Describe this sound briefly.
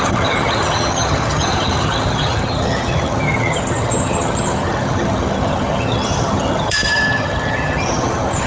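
Disc golf discs hitting a chain basket: four sudden metallic crashes of chains and cage, each with a short rattling ring, the third the loudest.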